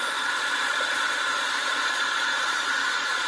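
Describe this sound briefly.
Pet hair dryer blowing steadily while a Samoyed's thick coat is dried.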